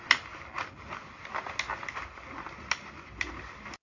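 Plastic Sentro circular knitting machine being cranked by hand: faint, irregular light clicks of the plastic mechanism, roughly two a second.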